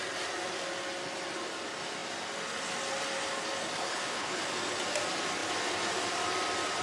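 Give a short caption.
iRobot Roomba 650 robot vacuum running across a hard tile floor: a steady whir of its vacuum motor and brushes, with a few light clicks.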